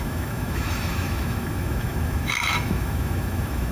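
A cat eating from a plastic bowl on concrete, over a steady low rumble. About two and a half seconds in there is one short, sharp sound, likely the bowl knocked or scraped against the pavement.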